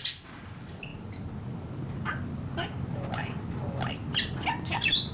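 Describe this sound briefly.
Budgie chattering: a continual run of short, high warbled chirps and squawks.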